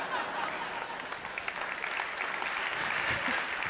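A large audience applauding, many hands clapping at once, growing a little stronger after about a second and a half.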